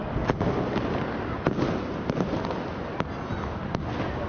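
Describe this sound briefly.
Fireworks going off all around: a continuous din of distant bursts and crackle.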